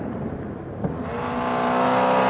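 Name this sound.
race car engine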